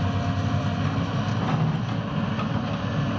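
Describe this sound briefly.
John Deere 330C LC hydraulic excavator's diesel engine running steadily under load while digging.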